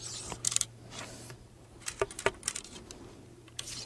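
Ramrod sliding and knocking inside a muzzleloading double-barrel shotgun's barrel as a cork wad is seated over the shot charge: brief scrapes and several sharp metallic clinks, two of the loudest about one and a half seconds in.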